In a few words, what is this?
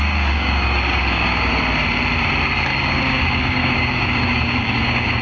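race car engine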